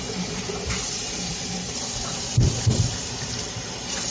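Kitchen noise at the stove: a steady hiss, with a faint click about a second in and two sharp knocks a little past halfway, a third of a second apart.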